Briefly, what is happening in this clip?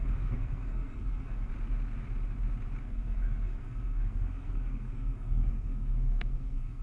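Car driving, heard from a hood-mounted camera.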